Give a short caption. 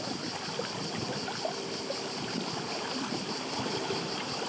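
Small waves lapping at the lakeshore: an irregular trickling and gurgling made of many little splashes, over a steady high-pitched hum in the background.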